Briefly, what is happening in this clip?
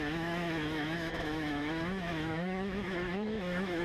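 KTM 150 SX single-cylinder two-stroke motocross engine at full riding, its pitch rising and falling over and over as the throttle is opened and closed and the bike shifts through the gears. Heard close up from a camera mounted on the bike.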